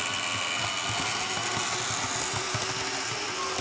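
Model train passing on the track: the steady whine of its small electric motor over an uneven low rattle of wheels on the rails.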